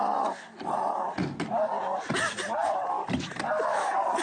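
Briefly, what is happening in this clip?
A person's voice letting out loud, wordless cries, about six in a row.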